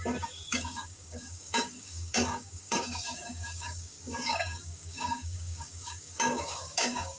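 Spatula scraping and knocking against a metal karai while spices and chopped chillies are stirred and fried, with several sharp knocks at irregular intervals. A light sizzle of the frying masala runs underneath.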